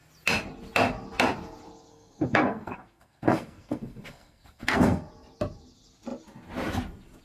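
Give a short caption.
Hammer blows on a chisel cutting a hole through a thick wooden slab, each strike with a short ring.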